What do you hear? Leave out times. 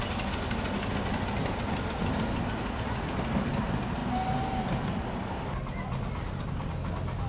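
7¼-inch gauge miniature railway train running along the track, its wheels clicking over the rail joints over the steady hum of the locomotive.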